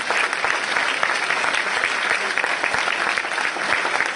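Audience applauding, a dense steady clapping that carries on without a break.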